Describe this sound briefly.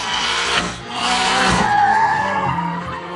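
Subaru BRZ drifting in circles.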